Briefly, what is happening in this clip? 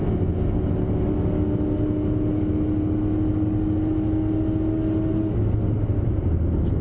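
Holden V8 race car engine under hard acceleration, heard from inside the cabin.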